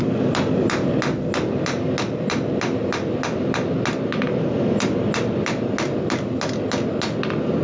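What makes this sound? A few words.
hammer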